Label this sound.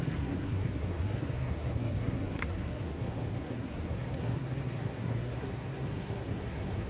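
street noise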